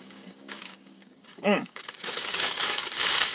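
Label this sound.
food wrapper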